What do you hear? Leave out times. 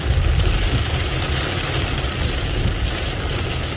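Heavy rain from a downpour beating steadily on a car's roof and windshield, heard from inside the cab, over the low rumble of the car's engine and tyres on the wet road.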